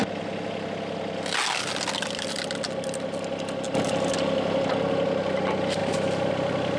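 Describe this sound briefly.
Volvo EC20 mini excavator's diesel engine running steadily while its hydraulics drive a splitter wedge through firewood.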